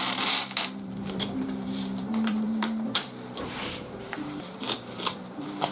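The paper lid of a Nissin Deka Uma cup ramen being peeled back and handled: a short tearing rustle at the start, then scattered crisp crackles and clicks as the lid is bent and pulled.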